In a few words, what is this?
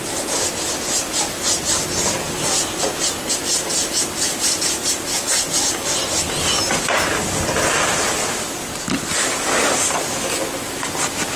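paintbrush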